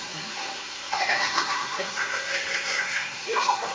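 A man and a boy laughing over the steady sizzle of fish deep-frying in a wok of hot oil.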